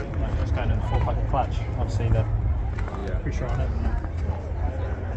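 Indistinct background conversation of several people, with a steady low rumble underneath.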